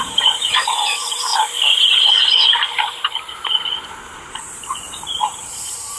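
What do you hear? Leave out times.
Improvised experimental vocal performance: dense clicking mouth sounds mixed with held high tones.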